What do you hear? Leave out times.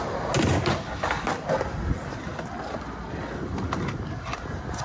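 Skateboard wheels rolling on concrete, broken by several sharp clacks of the board popping and landing.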